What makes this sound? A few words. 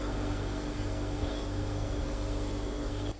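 chopsticks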